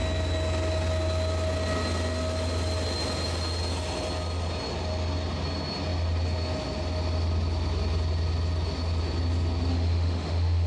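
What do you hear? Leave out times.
SNCF CC 72100 diesel locomotive hauling passenger coaches past at close range, its engine running loud and steady with a deep drone and a high whine that slowly rises in pitch.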